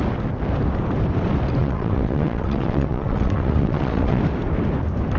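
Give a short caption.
Wind buffeting the microphone and tyres rolling over a packed dirt trail during a fast mountain-bike descent. Small clicks and rattles from the bike are scattered through it.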